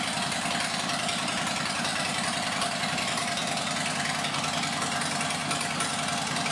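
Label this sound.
motorcycle engine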